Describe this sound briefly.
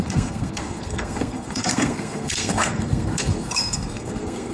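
Clicks and scrapes from handling small metal trailer parts.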